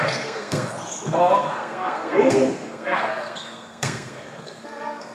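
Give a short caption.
A volleyball being struck during a rally in a gymnasium.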